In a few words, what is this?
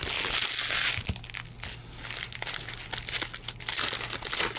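pack wrapper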